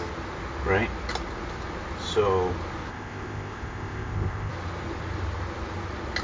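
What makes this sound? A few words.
voice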